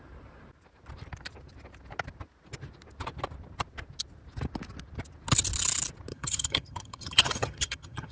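Hard 3D-printed plastic parts being handled and fitted together: irregular small clicks and taps, with a brief scraping rub about five and a half seconds in.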